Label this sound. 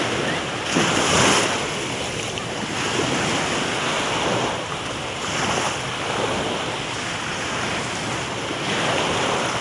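ocean waves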